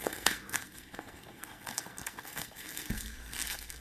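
Plastic shrink-wrap crinkling and tearing in short irregular crackles as a Panini Select basketball blaster box is unwrapped, with a few sharper clicks in the first second and a low handling bump near the end.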